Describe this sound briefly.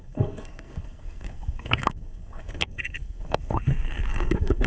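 Water sloshing and gurgling around a camera carried by a diver spearfishing underwater, with many scattered clicks and knocks and a low rumble.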